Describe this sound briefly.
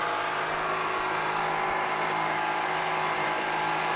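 Milling machine spindle turning a 1/8-inch end mill at about 3,200 RPM, cutting a shallow slot with a steady whine.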